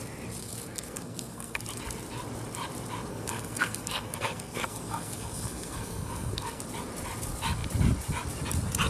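Vizsla dog panting and snapping at the spray from a garden hose, over the steady hiss and splatter of the water, with many short sharp splats and clicks. A low rumble comes in about seven and a half seconds in.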